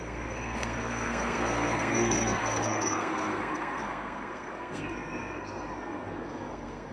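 A motor vehicle passing along the street, its tyre and engine noise swelling to a peak about two seconds in and then fading away.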